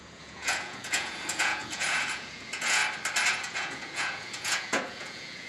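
Irregular metallic clinking, clattering and scraping of bolts and tools against a perforated metal panel as the stairs of a playground structure are bolted on by hand. It ends with one sharp clink about four and a half seconds in.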